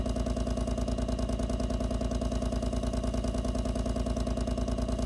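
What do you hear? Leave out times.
Loud water pump running steadily, close-miked inside the box that holds it: a constant, unchanging hum with a deep low tone and a few fixed higher tones.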